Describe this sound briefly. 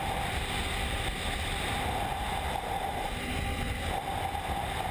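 Arctic Cat ZR4000RR snowmobile running steadily while riding across lake ice, its engine and 90-stud track together with rushing wind.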